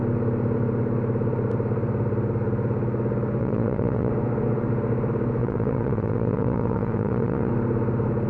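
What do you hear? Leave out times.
Steady mechanical hum with several fixed tones, unchanging throughout, like a motor or engine running at an even idle.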